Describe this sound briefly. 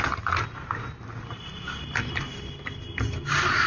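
Plastic toy vehicles clicking and scraping against each other and the plastic train track as they are handled.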